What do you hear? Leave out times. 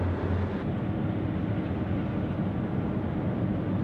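Steady low rumble of ship machinery and engines from a passing aircraft carrier and its tugboats, with faint steady hums.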